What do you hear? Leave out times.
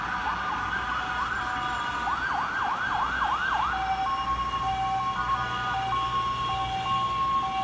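Ambulance siren switching modes.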